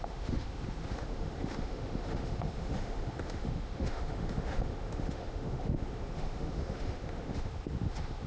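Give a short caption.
Loose gravel crunching under the tyres of a Nissan Bluebird Sylphy sedan rolling slowly, with many irregular sharp clicks of stones popping.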